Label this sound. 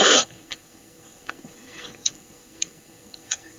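room tone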